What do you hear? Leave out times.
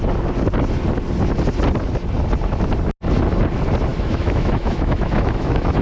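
Heavy wind rushing over the microphone of a moving boat on open water.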